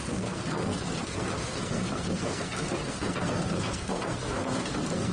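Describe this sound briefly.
Steady rain falling on a roof: an even hiss with scattered louder single drops striking now and then.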